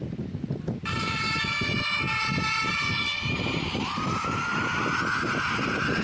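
Emergency-vehicle siren sound that starts abruptly about a second in. At first it is a many-toned blare; about four seconds in, one tone glides up and holds steady. Under it are irregular rustling and knocks from the plastic Lego vehicle being handled and pushed on carpet.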